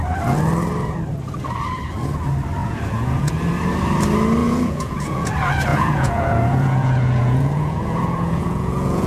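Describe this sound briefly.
Nissan Silvia drift car's engine revving hard and dropping back over and over.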